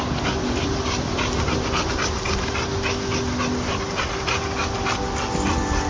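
A dog panting quickly and evenly, over a low rumble on the microphone, with a faint steady hum underneath.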